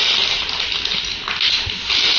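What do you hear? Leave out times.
Irregular crackling and rustling as gloved hands tear pods out of a halved jackfruit, the thin plastic gloves crinkling against the sticky flesh.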